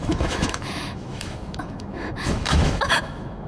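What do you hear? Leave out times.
A young woman's short, anxious gasps and breaths, with clicks of a flip phone being opened and its keys pressed.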